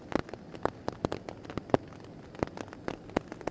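Rain falling on a tarp overhead, heard from underneath: irregular sharp taps of single drops, several a second, over a faint hiss.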